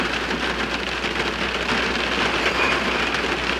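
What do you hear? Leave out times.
Rain drumming on a car's roof and windshield, heard from inside the cabin as a steady patter with a few sharper drop ticks, over a low steady hum.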